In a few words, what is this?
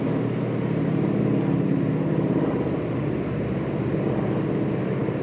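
engine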